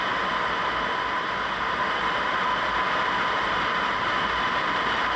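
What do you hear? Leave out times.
Steady rush of air over the canopy of a Zugvogel 3a glider in flight, heard from inside the cockpit, with a steady high tone running through it.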